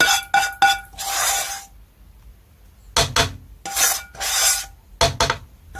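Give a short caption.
A spoon scraping and knocking against a metal cooking pan in quick strokes, the pan ringing with each one, as chicken curry is scraped out of it. The strokes come in several runs with short pauses between them.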